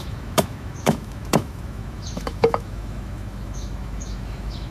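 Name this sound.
hatchet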